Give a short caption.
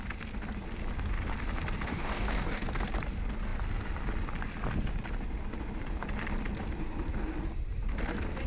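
Mountain bike rolling down a rough dirt trail: a steady rumble of tyres and rattling of the bike.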